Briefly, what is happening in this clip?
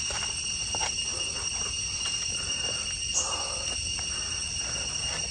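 Steady high-pitched insect trilling, with footsteps and rustling on dirt and dry leaves.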